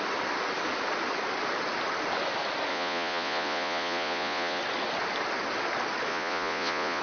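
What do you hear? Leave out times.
Shallow forest stream running steadily over rocks and small rapids, with a few faint clicks scattered through it.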